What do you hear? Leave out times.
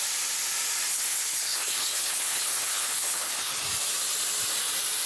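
Oxy-acetylene flame from a Victor short-barrel torch with a bent tip, hissing steadily as it is run around steel pipe on a preheat pass.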